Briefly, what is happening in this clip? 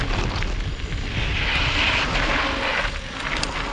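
Wind rumbling on the camera microphone during a mountain-bike ride, with scattered clicks and knocks from the bike rattling over rough trail.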